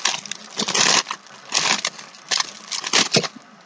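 Clear plastic packaging crinkling as it is handled and pulled at to get it open, in short bursts about once a second.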